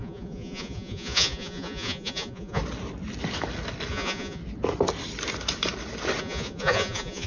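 Packaging being handled by hand: paper or plastic crinkling and rustling, with scattered small clicks and taps. The sharpest tap comes about four and a half seconds in.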